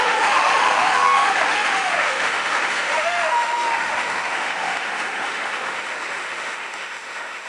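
Studio audience applauding, with a few voices calling out over it, fading out steadily to silence.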